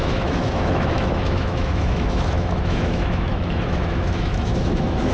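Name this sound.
river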